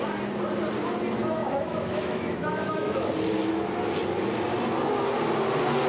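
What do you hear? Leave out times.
Several dirt-track sport modified race cars running laps, their engines rising and falling in pitch.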